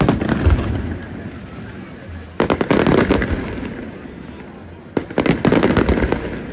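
Aerial firework shells bursting in three volleys, about half a second in, about two and a half seconds in and near the end. Each volley is a quick cluster of sharp bangs and crackles that trails off into a rumble.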